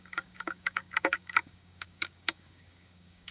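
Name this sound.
chopstick stirring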